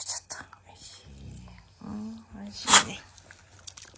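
Black Shiba Inu's breathing and mouth noises, with a short low grunt about two seconds in and a sharp snort about three seconds in, the loudest sound.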